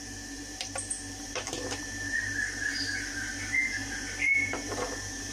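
Powered Ealsem ES-22S horn speaker idling between playbacks: a steady electrical hum with a faint wavering high whistle. A few sharp clicks come through it as well.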